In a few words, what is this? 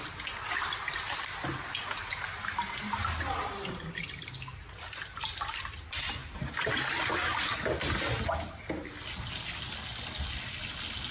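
water tap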